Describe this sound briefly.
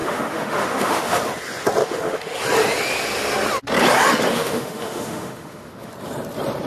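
Arrma Big Rock 3S RC monster truck driving hard over loose gravel and cracked pavement: tyres scraping and scrabbling through the stones, with the electric motor's whine rising and falling as it speeds up and slows down.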